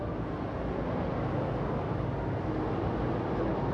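Loud, steady rumbling noise spread across low and high pitches, with faint sustained tones underneath.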